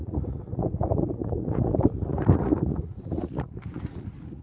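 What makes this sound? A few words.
wind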